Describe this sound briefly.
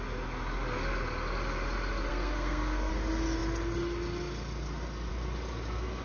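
Heavy diesel trucks passing close by, their engines running with a deep rumble over road noise, one pass after another.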